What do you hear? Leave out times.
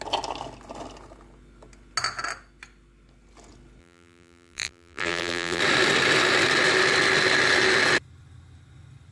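Knocks and clatter of a small chopper jar being handled.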